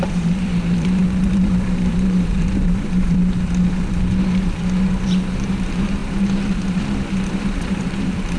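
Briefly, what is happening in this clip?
A small motor humming steadily at one pitch, over the low rumble of wheels rolling across pavement.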